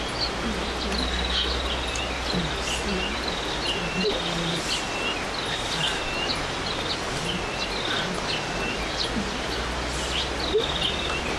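Small birds chirping repeatedly, short high chirps every second or so, over a steady outdoor hiss. Two brief louder sounds stand out near the end.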